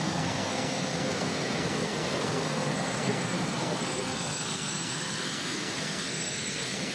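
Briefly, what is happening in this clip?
Turbine engine of a recreated Green Monster front-engine jet dragster running while the car sits at the line: a loud, steady jet roar with a thin high whine.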